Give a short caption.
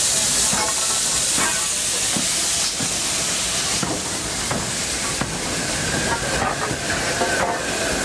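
Two steam locomotives, a Great Western 4-4-0 and BR Standard Class 5 4-6-0 No. 73096, rolling slowly past at close range with a steady loud hiss of steam and irregular clanks and knocks from the wheels and motion.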